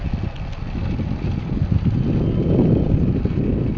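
Steady low rumble of a moving vehicle's engine and tyres on a paved road, recorded from on board, swelling a little about three seconds in.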